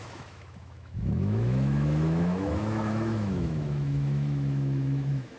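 Off-road car engine revving hard. Its pitch climbs steeply about half a second in, holds high for about four seconds, then drops back suddenly.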